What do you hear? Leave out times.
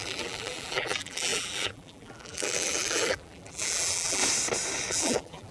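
Crawfish shells cracking and crunching as the cooked crawfish are twisted apart, peeled by hand and bitten: irregular bursts of crackly crunching with sharp clicks.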